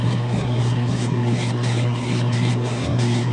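Paintbrush bristles brushing paint onto paper in a series of short, faint scratchy strokes, over a steady low hum.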